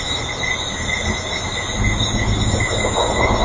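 Insects chirping, a steady trill of several high, finely pulsing tones, with a low rumble that grows louder in the second half.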